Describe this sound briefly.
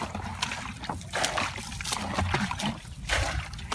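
Water pouring and splashing out of a tipped plastic bucket onto shallow muddy water, in several uneven splashes.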